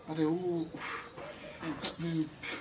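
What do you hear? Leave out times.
Short spoken phrases over a steady, high-pitched chirring of crickets.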